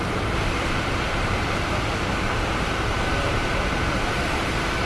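Steady rushing noise with a low hum underneath, from a fireboat's water cannon spraying and its engines running. A faint thin whine joins about two seconds in.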